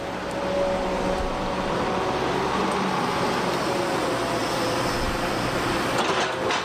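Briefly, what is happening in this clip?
Doosan DX380 tracked excavator with a rock grab working: diesel engine and hydraulics running steadily under a dense rushing noise of surf.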